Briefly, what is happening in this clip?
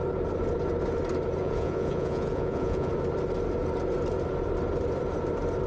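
Tractor engine running steadily under load as it pulls a landscape rake across rough pasture.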